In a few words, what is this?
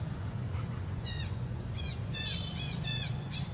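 animal call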